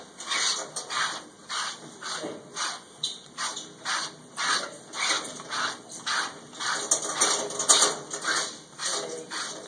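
Scrubbing mittens rubbing over a puppy's wet coat in quick, even strokes, about two a second.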